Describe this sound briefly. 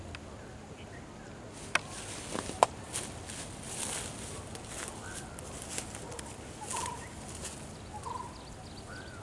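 Wild birds calling: scattered short whistled notes and a couple of chittering trills.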